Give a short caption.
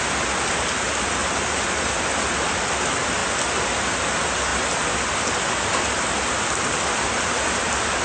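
Steady rain falling over forest, an even, unbroken hiss.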